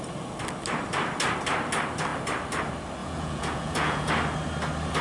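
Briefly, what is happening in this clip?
Scania R580 V8 truck engine running low and steady as the rig approaches.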